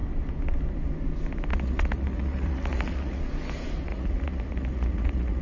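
Car on the move, heard from inside the cabin: a steady low road-and-engine rumble, with a few light clicks and rattles scattered through it.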